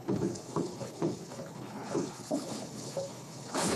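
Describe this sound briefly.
Kintetsu 9200 series commuter train standing at a station with its doors open: steady background with a run of irregular knocks and thuds.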